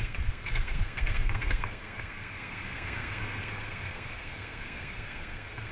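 Salsa Mukluk 2 fat bike jolting and rattling over a bumpy paved path for about two seconds. Then its fat tyres roll smoothly on tarmac with a steady hum.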